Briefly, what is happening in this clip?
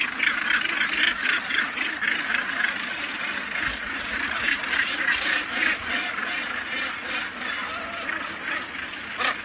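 Northern gannet breeding colony: many gannets calling over one another in a steady, dense din of short calls with no break.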